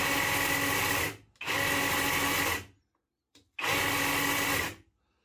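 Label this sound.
reciprocating saw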